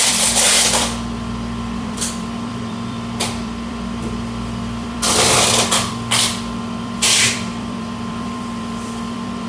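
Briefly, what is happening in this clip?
Rustling and handling noises of things being packed into a large cardboard box, in short bursts.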